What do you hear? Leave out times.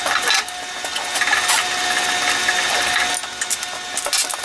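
Clinks and knocks of metal parts and hand tools being set down on a steel bench.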